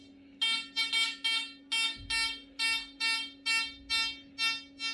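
Amiral XP-4 discriminating metal detector beeping: about a dozen short beeps of one pitch, two to three a second, starting about half a second in. This is its target signal as a small gold coin is moved over the search coil. A faint steady hum runs underneath.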